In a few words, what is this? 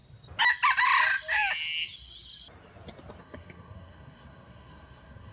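rooster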